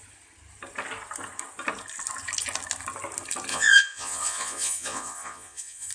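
Raw peanuts frying in oil in a stainless steel pan, a steady high sizzle under the clatter and scrape of a wooden spatula stirring them around the pan from about half a second in. A short, sharp squeak about three and a half seconds in is the loudest moment.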